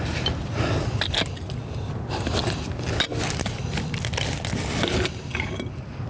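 Pipe wrench working a brass sewer cleanout plug loose: irregular metallic clicks and scrapes from the wrench jaws and the plug turning in its threads.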